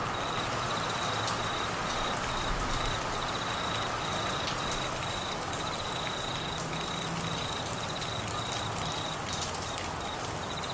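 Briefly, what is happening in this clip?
Steady heavy rain falling on trees, grass and floodwater.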